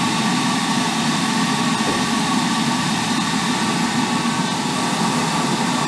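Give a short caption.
Dry abrasive blasting in a sandblast cabinet: compressed air and 100-grit garnet sand blasting from the gun onto a rusty steel motorcycle frame, a loud steady hiss with a steady hum beneath. The blast is stripping the rust back to bare steel before powder coating.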